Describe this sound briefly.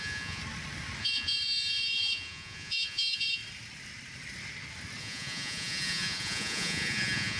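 Motorcycles riding past in a steady stream, engines running and revving.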